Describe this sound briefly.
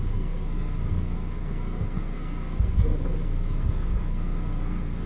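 Steady low hum with a few soft knocks from hands working at a wooden cutting board.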